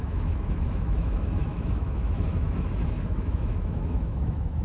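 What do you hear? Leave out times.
Steady low rumble of road and engine noise inside a moving car's cabin.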